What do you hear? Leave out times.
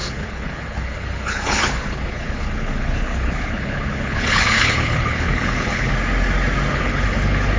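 Car driving along a wet road, heard from inside the cabin.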